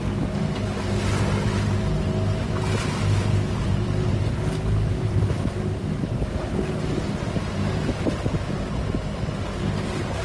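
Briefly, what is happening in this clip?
Motorboat engine running at a steady speed, with water rushing and splashing against the hull as it runs through light chop, and wind on the microphone.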